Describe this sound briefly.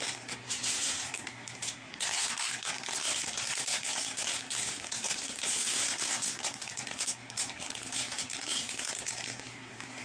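A hand rummaging through a pile of loose plastic Mega Bloks pieces on a tabletop.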